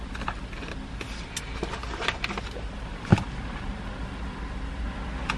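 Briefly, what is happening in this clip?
Steady low rumble inside a parked van's cab.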